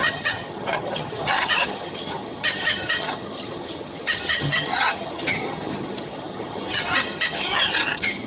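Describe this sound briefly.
Parrots chattering.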